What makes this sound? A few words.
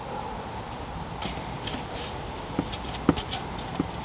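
handling noise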